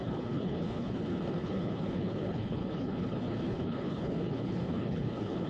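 A car driving, giving a steady low rumble of engine and tyre noise.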